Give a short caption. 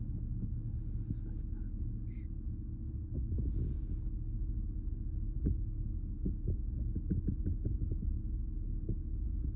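Vehicle driving on a rough road.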